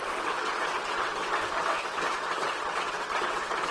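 Audience applauding steadily: many people clapping at once, with no voices over it.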